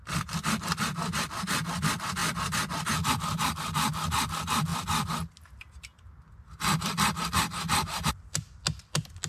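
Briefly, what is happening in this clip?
Hand saw cutting a thin birch stick, in four long runs of quick back-and-forth strokes with short pauses between them.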